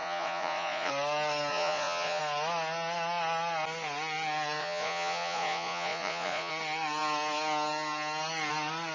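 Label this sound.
robot engine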